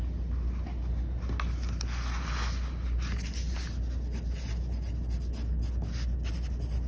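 Pencil scratching on sketchbook paper as words are handwritten in many short strokes, over a low steady hum.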